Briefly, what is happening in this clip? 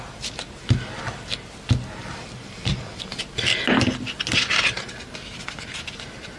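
Paper and card being handled, pressed and smoothed down on a cutting mat while gluing.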